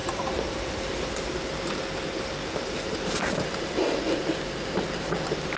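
A kitten scuffling with a sock on a tiled floor: scattered soft taps, scrapes and rustles, busier and louder from about three seconds in.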